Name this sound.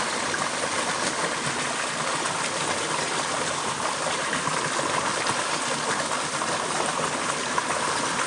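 running water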